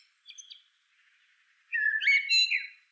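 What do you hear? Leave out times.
Northern mockingbird singing.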